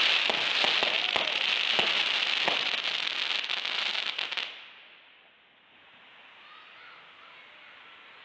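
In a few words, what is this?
fireworks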